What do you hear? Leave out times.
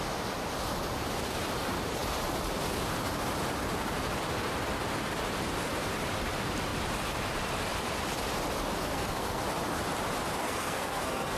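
Surf: waves breaking and washing onto a shore in a steady rush.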